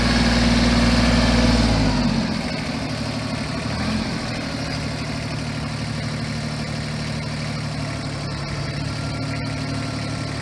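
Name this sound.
tractor engine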